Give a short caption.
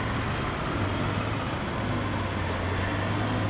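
Lamborghini Aventador LP700-4's V12 engine running just after start-up.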